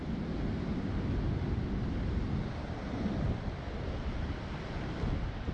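Wind buffeting the microphone over a rough sea, heavy surf breaking on rocks and concrete breakwater blocks, making a steady rushing noise.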